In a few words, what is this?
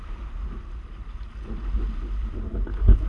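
wind and water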